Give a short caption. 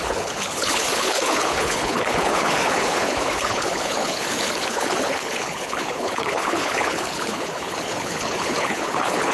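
Sea waves washing up on the shore one after another, each swell rising and falling away.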